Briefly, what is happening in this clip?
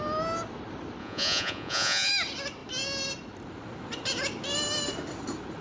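Indian ringneck parakeet calling: a steady run of short squawks and calls that bend up and down in pitch.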